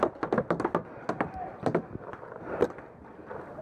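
Paintball fire: a rapid string of sharp cracks in the first second, then a few scattered single cracks.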